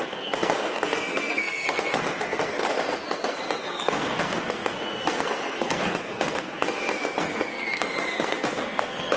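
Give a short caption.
Mascletà firecrackers, strings of tracas and masclets hung on cords, going off in a dense, continuous crackle of bangs.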